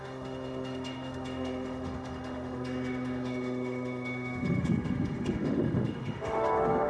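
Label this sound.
train horn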